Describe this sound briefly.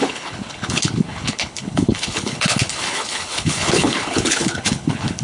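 Bark-covered wooden offcuts being handled and stacked on a pile: irregular knocks of wood on wood with scraping and rustling of loose bark.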